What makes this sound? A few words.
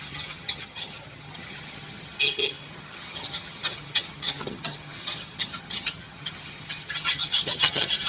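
street traffic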